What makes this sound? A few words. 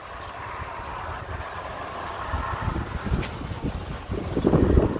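wind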